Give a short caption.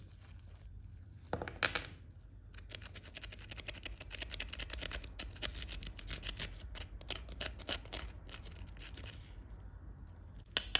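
Hand tools working on a small die-cast model car: scattered light ticks and three sharper knocks.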